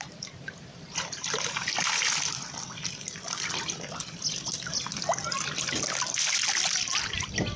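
Shallow muddy water sloshing and trickling as a bamboo fish-trap cage is lifted out of it, with water streaming and dripping off the cage. There are two louder spells of sloshing, about a second in and again about six seconds in, and a sharp click near the start.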